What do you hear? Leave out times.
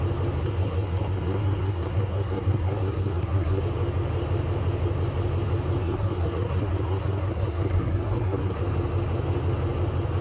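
Diesel locomotive engine idling at a standstill: a steady low drone with a constant hum above it.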